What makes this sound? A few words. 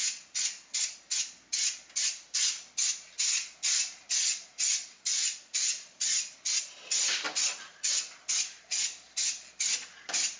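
spray can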